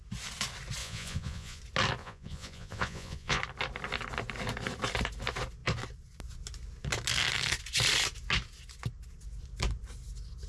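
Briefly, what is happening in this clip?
Playing cards being gathered up and shuffled after a lost hand of solitaire.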